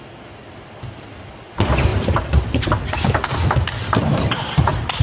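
Table tennis rally: the plastic ball clicks off rackets and the table in quick succession, with thuds of players' feet. It starts suddenly about two seconds in, after a quiet spell while the serve is prepared.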